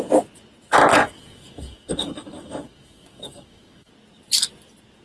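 A multi-tool pen's tip scratching faintly on paper as squiggly lines are drawn. There is a short, louder rustle about half a second in and a brief sharp tick a little past halfway.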